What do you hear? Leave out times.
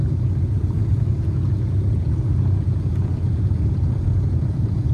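Boat motor running at a steady speed, heard from on board as a low, even rumble.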